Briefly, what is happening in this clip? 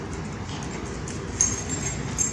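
Dogs scuffling in play on a hard concrete floor, faint: scattered short clicks and light jingles.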